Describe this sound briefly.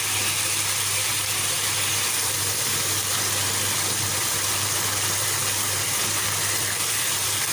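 Tomato sauce with soy sauce and vinegar sizzling steadily in a non-stick frying pan as it cooks down, over a low steady hum.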